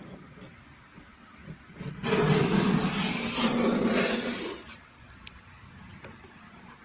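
A 2-inch flexible steel putty knife scraping chemically softened paint and lacquer off a wooden panel: one long push stroke starting about one and a half seconds in and lasting about two and a half seconds. Faint ticks come before and after it.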